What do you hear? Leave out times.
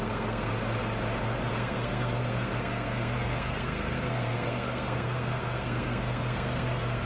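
Husqvarna YTA24V48 riding lawn tractor's V-twin engine running at a steady speed with the mower blades engaged, cutting grass.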